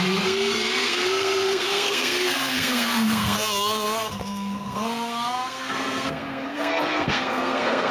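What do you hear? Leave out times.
Renault Clio S1600 rally car's 1.6-litre four-cylinder engine revving hard at full throttle, the revs falling and climbing again through gear changes and corners.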